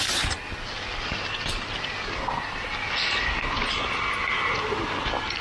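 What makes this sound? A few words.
rustling leaves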